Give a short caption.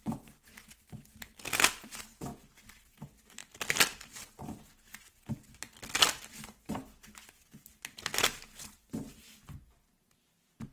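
A deck of Kipper cards being shuffled by hand.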